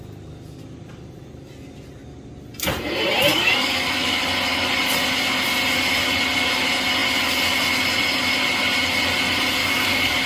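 Metal lathe switched on about two and a half seconds in, its three-jaw chuck coming up to speed and then running steadily with a constant hum and a higher whine.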